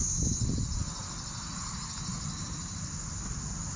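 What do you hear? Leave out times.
Steady high-pitched insect chorus over a low wind rumble.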